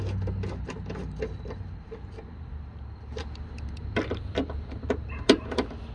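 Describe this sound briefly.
Ratchet and 5/16 socket clicking in short, irregular runs as a headlamp-assembly screw is driven in by hand, over a low steady hum.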